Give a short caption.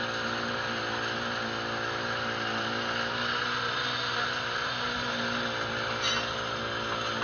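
Concrete mixer truck's diesel engine running steadily.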